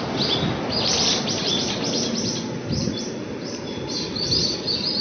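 Small birds chirping in quick series of short, high notes, faint over a low, steady background rumble.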